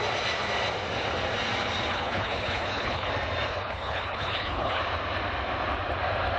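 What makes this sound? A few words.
jet engine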